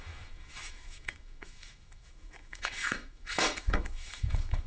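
Handling noise from a JR carbine being picked up off a cloth-covered table: faint rustling and several clicks and knocks, with a sharp click about three and a half seconds in followed by a few low thumps.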